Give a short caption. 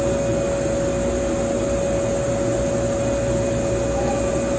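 Standing 485-series 'Hana' electric train, its on-board equipment giving a steady hum with one constant tone over a low, even rumble while it waits to depart.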